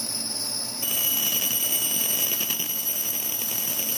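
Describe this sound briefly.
Laser engraving machine running while it marks a stone: a steady rushing noise with several high, steady whining tones.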